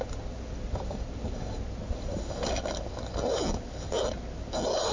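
Plastic packaging and folded cotton canvas rustling and crinkling as hands open and unfold a stamped cross stitch kit's fabric, in a few short bursts from about two and a half seconds in.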